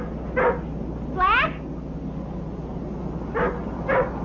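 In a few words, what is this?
dog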